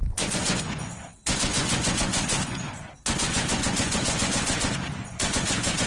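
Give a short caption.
U.S. Ordnance M2HB-QCB .50 BMG heavy machine gun firing full-auto in about ten long bursts with only brief pauses between them, each burst a steady rhythm of loud shots.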